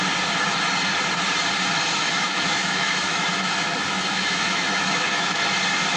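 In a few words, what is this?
steam locomotive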